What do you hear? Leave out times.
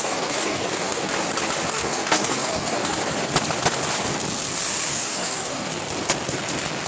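Colour mascletà fireworks: a dense, unbroken crackle of firecrackers and rising rockets.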